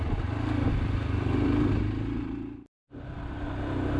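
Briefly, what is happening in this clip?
Motorcycle engine heard from on board while riding at low speed, its pitch rising and falling with the throttle, with road and wind noise underneath.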